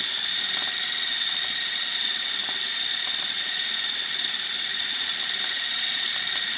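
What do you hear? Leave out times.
Electric food chopper running as its blades mince raw chicken meat.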